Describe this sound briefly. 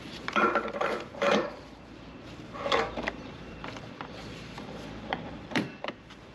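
Fuel filler cap of a Honda Forza 350 scooter handled with a gloved hand: a run of plastic clattering and clicking.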